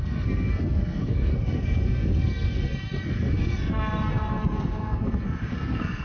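Subaru Impreza rally car's engine running hard on approach, a steady high engine note that drops clearly in pitch about three and a half seconds in as the revs fall, then climbs again near the end.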